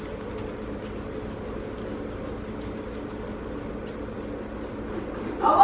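Steady low hum of an electric fan running, over room tone, with a few faint ticks.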